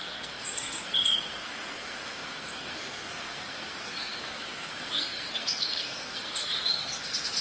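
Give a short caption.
Small birds chirping and calling in short high bursts, coming and going in clusters over a steady, quiet outdoor hiss.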